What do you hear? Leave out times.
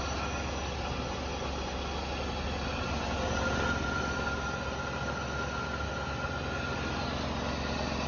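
A 1987 Chevrolet Corvette's 5.7-litre Tuned Port Injection V8 idling steadily, heard close up from the open engine bay.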